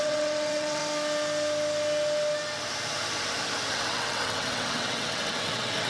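1325 CNC wood router's high-speed spindle cutting a fretwork pattern through a wooden sheet: a steady, loud rush of motor and cutting noise. A held tone in it stops a little over two seconds in, and the rush continues slightly quieter.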